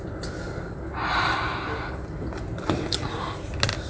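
A person's breathy gasp or exhale about a second in, while eating, followed by a few sharp clicks of a plastic takeaway tray and spoon being set down on a table near the end.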